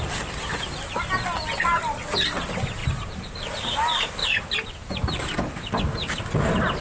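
Young chickens in a wooden brooder pen chirping and clucking in many short calls as they are handled, with a few knocks of the pen's wooden boards.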